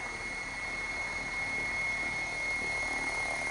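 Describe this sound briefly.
Electric 700-size RC helicopter (Assault 700) hovering: steady rotor whir with a constant high-pitched whine.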